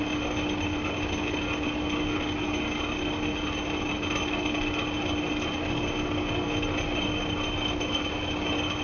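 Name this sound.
lathe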